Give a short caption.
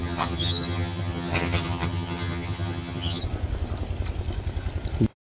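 Motorcycle engine idling with a steady low putter.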